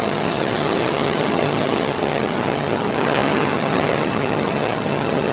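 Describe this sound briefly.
Machine tools running on a factory floor, a steady even rushing noise with no clear rhythm.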